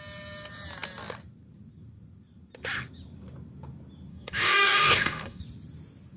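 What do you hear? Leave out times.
Small electric motors of a toy RC excavator whining in short runs that rise and fall in pitch as the arm and tracks move, with light plastic clicks and knocks.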